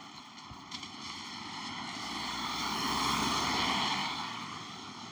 Sound effects > Vehicles
Sound of a car passing by in wet, cool weather, with winter tires on the car. Recorded using a mobile phone microphone, Motorola Moto G73. Recording location: Hervanta, Finland. Recorded for a project assignment in a sound processing course.